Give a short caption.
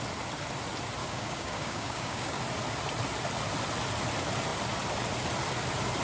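Small waterfall cascading down rocks in a forest stream: a steady rush of water.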